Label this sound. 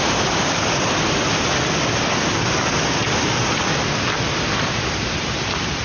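water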